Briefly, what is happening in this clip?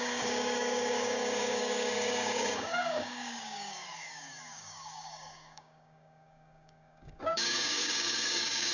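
CNC router spindle with a tapered ballnose bit running steadily.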